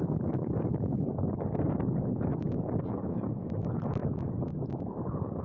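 Wind buffeting the microphone at the seashore: a steady rushing noise, with faint scattered clicks.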